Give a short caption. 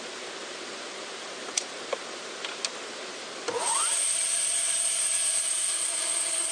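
Large sawmill band saw cutting a log lengthwise. A quieter hiss with a few sharp knocks comes first.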